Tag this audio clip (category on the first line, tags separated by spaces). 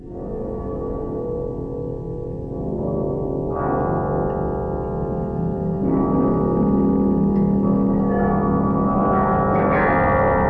Soundscapes > Other
dischordant wind strings swells storm